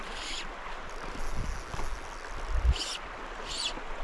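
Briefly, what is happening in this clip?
Shallow mountain creek running over gravel, with wind buffeting the microphone and a few brief sharp hissing noises.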